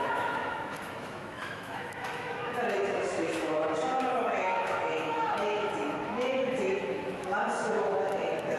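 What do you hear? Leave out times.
Voices echoing in a large ice-rink hall.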